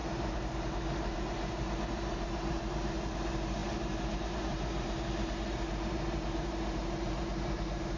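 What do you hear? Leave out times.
Diesel engine of a Liebherr LRB125 piling rig running steadily, a continuous hum with a few held tones.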